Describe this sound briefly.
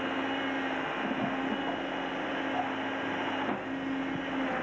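Backhoe engine running steadily as the machine digs, with a constant low hum and a whining motor tone.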